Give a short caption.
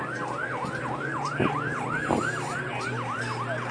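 Airfield crash-rescue fire truck's siren in a fast yelp.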